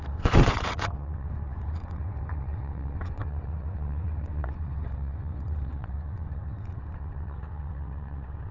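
Handling noise of an action camera being picked up: one loud brief scrape about half a second in, then a steady low rumble with a few faint ticks.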